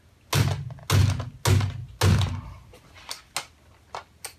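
Four hard hammer blows, about half a second apart, on a wrench set on the tight nut of a right-angle drill attachment to break it loose. They are followed by a few light metal clicks as the wrench and attachment are handled.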